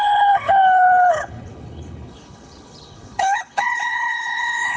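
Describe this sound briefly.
Roosters crowing.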